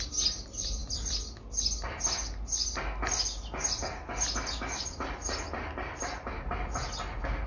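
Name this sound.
sparrow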